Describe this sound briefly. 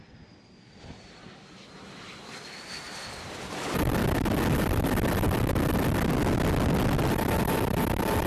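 Jet aircraft noise on a carrier flight deck, in several loud stretches of steady engine noise with a high whine that start and stop abruptly, with quieter stretches between them.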